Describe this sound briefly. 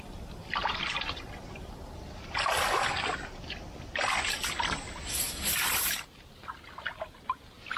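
A person wading through shallow, icy water.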